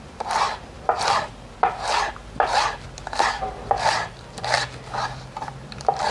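Kitchen knife slicing fresh chard leaves on a wooden cutting board: a steady run of cuts, roughly three every two seconds, each a crisp knock of the blade on the wood with a short scratchy slice through the leaves.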